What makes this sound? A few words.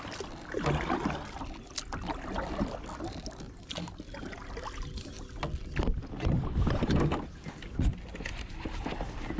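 kayak paddle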